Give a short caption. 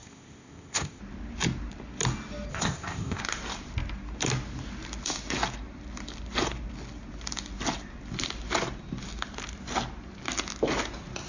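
Fingers pressing, poking and kneading a large lump of pink slime, giving sharp, irregular sticky pops and clicks as it is squeezed and pulled.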